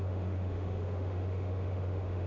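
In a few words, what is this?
airplane engine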